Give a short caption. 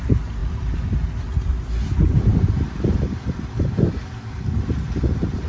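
Motorboat under way.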